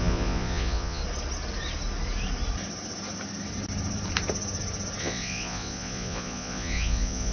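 Insects buzzing steadily in a high, even drone that grows louder about three seconds in, with a short rising chirp repeating about once a second. A single sharp click sounds a little after four seconds in.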